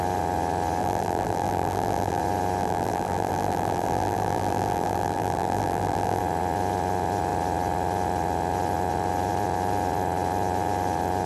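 Steady cockpit drone of a Van's RV light aircraft in cruise, heard through the headset intercom feed: an even hum with a few fixed tones that does not change.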